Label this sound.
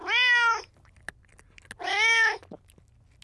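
cat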